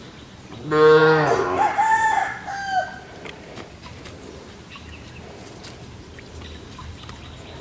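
A rooster crowing once, about half a second in, the crow lasting about two seconds.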